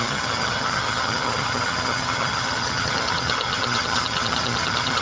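Toyota 3.4-litre V6 (3400 four-cam) idling steadily during a misfire check. A fast light ticking joins about two and a half seconds in.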